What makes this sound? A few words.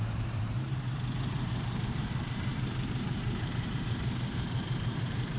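engine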